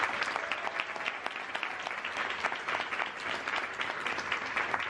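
Audience applauding: many people clapping steadily in welcome as the speakers are introduced.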